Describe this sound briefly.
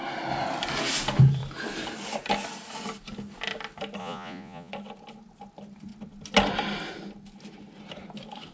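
Hands working to refit a toilet seat's hinge pin in a cramped spot.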